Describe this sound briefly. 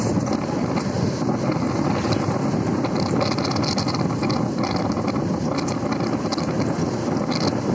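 Steady engine and road noise of a moving vehicle, heard from on board, with wind buffeting the microphone.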